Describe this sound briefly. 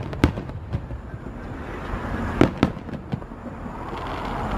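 Aerial firework shells bursting in a display.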